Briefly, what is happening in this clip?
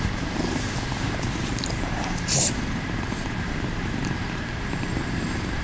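Bengal kitten purring steadily, a low continuous rumble.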